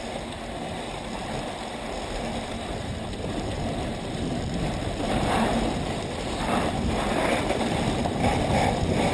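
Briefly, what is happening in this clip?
Rushing air on the microphone and the hiss of skis sliding over packed snow, growing steadily louder as speed builds on a straight downhill run.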